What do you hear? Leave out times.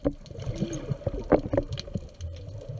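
Underwater water noise on a speargun-mounted camera: gurgling and sloshing water with many irregular knocks and clicks against the housing.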